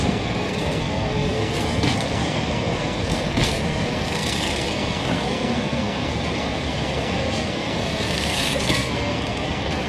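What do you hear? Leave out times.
A freight train of Taki 1000 gasoline tank wagons rolling past as it pulls out. A steady rolling rumble, with irregular sharp clacks as the wheels cross rail joints.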